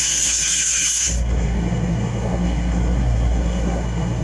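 A freshly serviced spinning reel cranked by its handle, the rotor and gears whirring steadily. About a second in, the whirr stops abruptly, leaving a steady low hum.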